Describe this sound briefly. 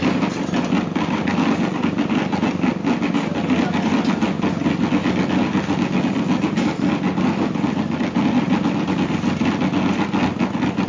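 An engine running steadily without a break.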